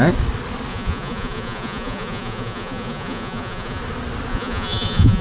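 Swarm of Asian honeybees (Apis cerana) buzzing steadily around an opened hive frame. A few low thumps near the end are louder than the buzzing.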